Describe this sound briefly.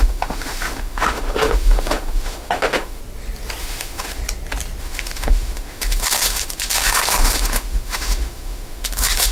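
Trading-card pack wrappers being torn open and crinkled by hand, in repeated short bursts, with a few sharp taps of cards or packs set down on the table.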